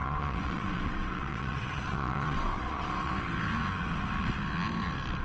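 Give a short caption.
Kawasaki KX250F four-stroke single-cylinder motocross engine, heard from on the bike, revving up and down as it is ridden hard around the track.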